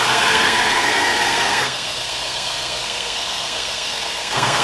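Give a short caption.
Belt grinder running with a steel knife blade pressed to the moving abrasive belt to grind its bevel.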